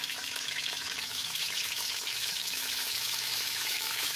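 Raw chicken pieces sizzling in hot oil in a pressure cooker: a steady frying hiss, with small clicks and knocks as the pieces are laid in by hand.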